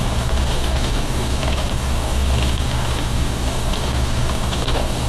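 Computer keyboard typing in short, irregular bursts of keystrokes, faint, over a steady low hum.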